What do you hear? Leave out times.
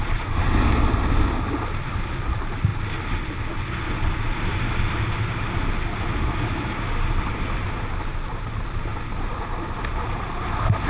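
Snowboard sliding over snow: a steady scraping hiss with low rumble, broken by several short low thumps.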